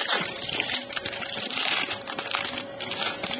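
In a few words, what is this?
foil wrapper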